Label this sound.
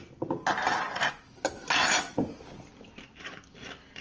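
measuring spoons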